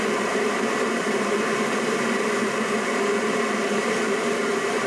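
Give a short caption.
Kitfort KT-679-1 electric kettle heating water, a steady noise that holds level throughout. The water is still short of the boil, at about 60–70 °C.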